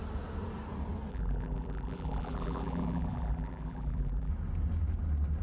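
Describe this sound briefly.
Wind buffeting the microphone as a strong, steady low rumble, over road traffic.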